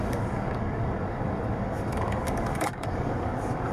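A steady low hum inside the cabin of a 2015 Chevrolet Malibu, its 2.5-liter four-cylinder engine idling. A single sharp click comes a little under three seconds in.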